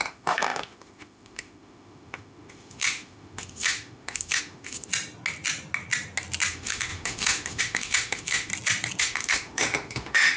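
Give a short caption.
Velcro pads on the halves of a plastic toy hot dog being peeled apart and pressed together over and over: runs of fast crackling ticks.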